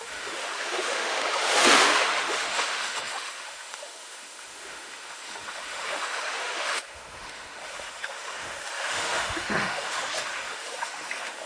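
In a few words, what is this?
waves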